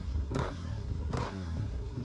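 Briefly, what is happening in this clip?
Motorcycle engine running and being revved repeatedly, its pitch climbing and falling with each rev: three quick revs close together.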